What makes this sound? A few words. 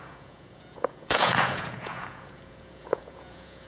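pistol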